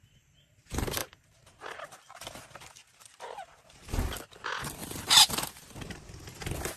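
Irregular scratches, knocks and rustles from green parakeets clambering on tree bark and working at a nest hole in the trunk, with the loudest scrape about three-quarters of the way through.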